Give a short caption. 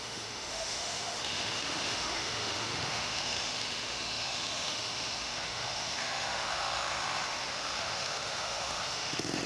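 Cessna Citation II business jet's twin turbofans heard at a distance as it climbs away after takeoff: a steady jet hiss and rumble.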